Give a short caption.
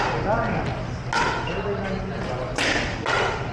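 Pickleball rally.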